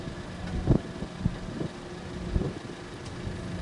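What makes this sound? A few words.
diesel locomotive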